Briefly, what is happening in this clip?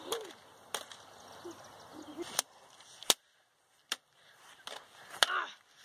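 Plastic toy lightsaber blades clacking together in a duel: a string of sharp, irregularly spaced knocks, about a dozen in all.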